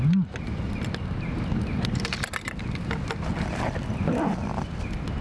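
Wood campfire burning, with sharp crackles and pops over a steady low rumble. Birds chirp faintly in the background, and a short low rising sound comes just before half a second in.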